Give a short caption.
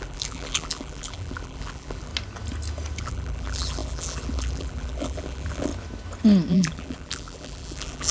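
Rice vermicelli noodles being slurped and chewed, with short wet sucking slurps now and then.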